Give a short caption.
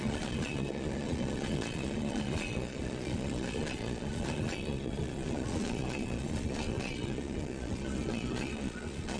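LHB passenger coaches of an express train rolling past at speed.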